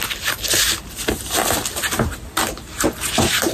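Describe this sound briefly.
A deck of playing cards being shuffled by hand: faint, irregular clicks and short rustles of the cards.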